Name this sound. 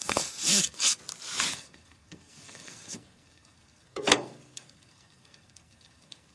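handling noise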